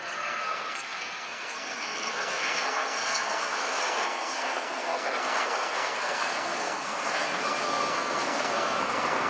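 Boeing 757 jet engines at approach power as the airliner comes in to land: a steady roar with a high whine of several tones that slowly fall in pitch as it passes, growing louder about three seconds in.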